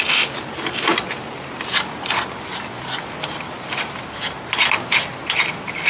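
Scattered light metallic clicks and knocks as a hand works a metal fitting beside a power steering rack: one sharp knock about half a second in, then a short cluster of clicks about four and a half seconds in.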